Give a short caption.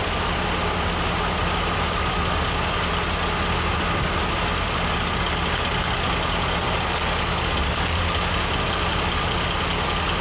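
Diesel locomotive idling steadily: a constant low engine hum with a faint steady high whine over it.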